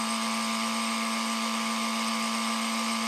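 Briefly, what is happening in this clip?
Electric blender motor starting and running steadily, grinding fenugreek seeds and cloves into a fine powder; its pitch creeps slightly up as it runs.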